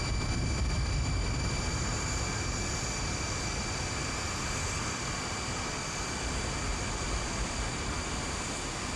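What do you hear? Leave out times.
Steady industrial drone of an oil refinery's plant.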